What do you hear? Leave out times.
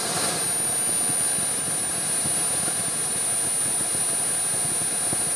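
Small RC model jet turbine running.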